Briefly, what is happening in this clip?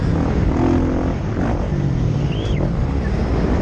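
Kawasaki KX450F's four-stroke single-cylinder engine running hard around a motocross track, its revs rising and falling again and again through the gears and corners.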